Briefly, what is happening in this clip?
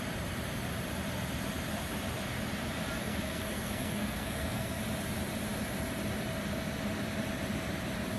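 Steady jet aircraft noise: a constant rushing hum with a fixed whine over it, unchanging throughout.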